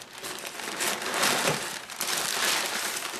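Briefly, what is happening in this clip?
Crumpled packing paper rustling and crinkling as it is pulled by hand out of a cardboard box.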